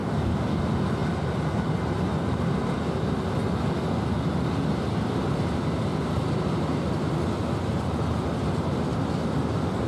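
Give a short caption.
A train approaching along the line, heard as a steady, even rumbling noise.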